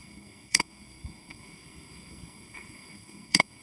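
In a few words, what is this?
computer mouse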